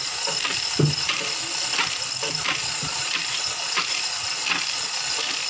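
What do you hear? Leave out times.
Manual chain hoist lifting a stack of line-array speaker boxes: the hand chain rattles through the hoist with an irregular run of ratchet clicks, over a steady hiss.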